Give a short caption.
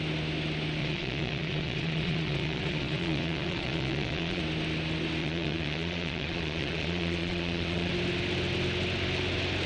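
Motorcycle engine running steadily at cruising speed, heard from a camera mounted on the bike, under a loud, even rush of wind and road noise.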